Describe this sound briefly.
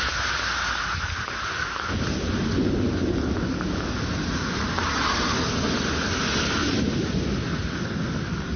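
Heavy rain falling on an umbrella.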